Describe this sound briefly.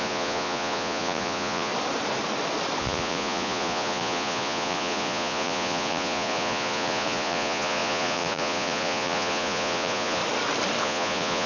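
Floodwater rushing across a submerged road and spilling over its edge.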